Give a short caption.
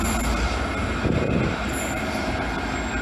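Diesel locomotive moving away along the track, its engine and wheel noise fading.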